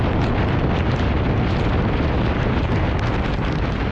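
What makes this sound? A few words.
wind noise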